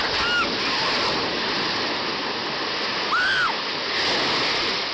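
Ocean surf breaking and washing around the shallows: a loud, steady rush of churning water. Two short high-pitched cries rise and fall, one near the start and one past the middle.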